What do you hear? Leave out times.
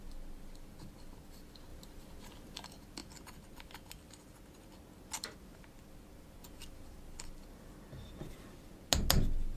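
Irregular small metal clicks, taps and scrapes as a homemade nail tool works dents out from inside a thin brass lighter shell against an anvil.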